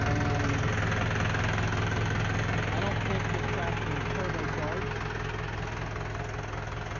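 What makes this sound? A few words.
tractor engine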